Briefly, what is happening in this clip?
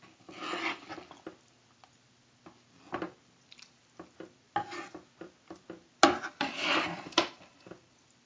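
A spoon stirring and scooping thick chili in a slow-cooker pan: wet squelching and scraping in several short bursts, with sharp knocks of the spoon against the pan.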